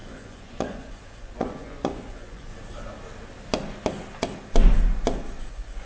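Stylus writing on an interactive smart-board screen: a string of sharp, irregular taps and light scratches as a word is handwritten, with a dull thump about four and a half seconds in, the loudest sound.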